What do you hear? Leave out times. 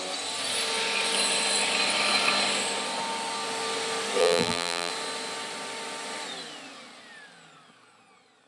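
Dirt Devil Dynamite cyclonic upright vacuum running on carpet.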